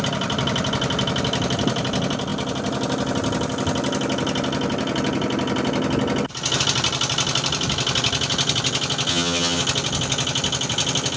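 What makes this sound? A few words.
boat engine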